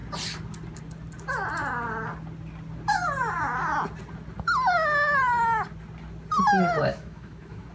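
Chihuahua whining in five drawn-out cries of about a second each, every one sliding down in pitch.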